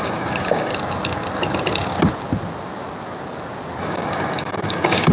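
Computer mouse clicking a few times over faint room noise: one sharp click about two seconds in, and a small cluster of clicks near the end.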